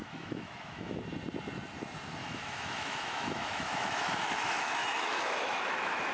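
A Suzuki SUV drives past close by; its tyre and engine noise swells to a peak about four and a half seconds in and then eases. Wind buffets the microphone throughout.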